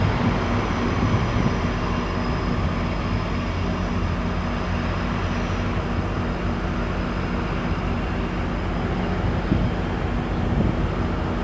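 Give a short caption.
GO Transit diesel locomotive running steadily, a low engine hum.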